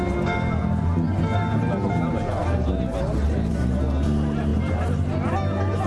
devinska nova ves, vinobranie
atmosphere at the wine harvesting feast in devinska nova ves